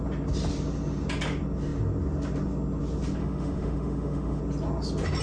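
A few faint clicks and light clatters over a steady low hum, the loudest cluster near the end.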